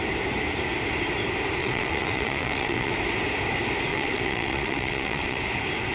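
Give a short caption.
Steady outdoor ambience picked up by an open microphone: a constant hiss and drone with a high, even insect-like band, and a few faint short chirps scattered through it.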